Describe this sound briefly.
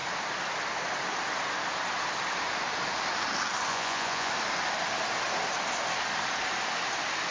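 Several Marx toy trains running at once on three loops of three-rail tinplate track: a steady noise of their motors and of wheels on the metal rails.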